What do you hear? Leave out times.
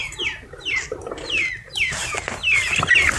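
Chicks peeping faintly.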